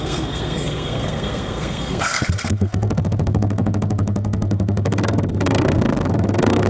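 Yamaha R15 V3's single-cylinder 155 cc engine idling through an aftermarket SC custom slip-on exhaust, with an even, rapid exhaust pulse. It gets louder about two and a half seconds in and again about five and a half seconds in.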